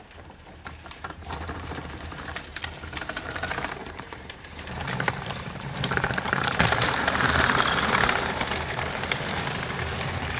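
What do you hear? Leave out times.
HO-scale model train running past on the track.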